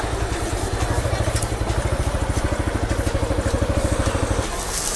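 Motorcycle engine idling with even, rapid low pulses, then switched off near the end.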